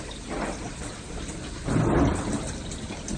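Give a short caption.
Thunderstorm.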